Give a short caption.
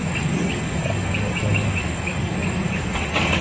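A faint bird call.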